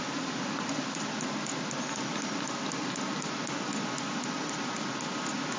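Sleeping kitten's mouth clicking faintly and rapidly, about four or five small clicks a second starting about half a second in, as its jaw and lips twitch in a dream; otherwise near silence.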